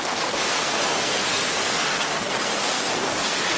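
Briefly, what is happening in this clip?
Steady, loud rushing noise of a helicopter in flight, engine, rotor and wind noise blended into an even hiss.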